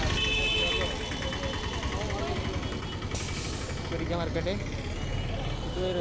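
Atul auto-rickshaw engine running close by with a rapid low throb, which drops away after about a second, leaving crowd voices.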